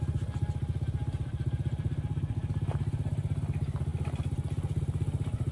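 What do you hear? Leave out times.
A vehicle running steadily along a gravel lane: a low drone with a fast, even pulse that does not change, with a few light clicks and crunches over it.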